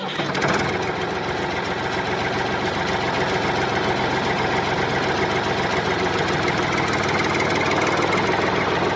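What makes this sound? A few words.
engine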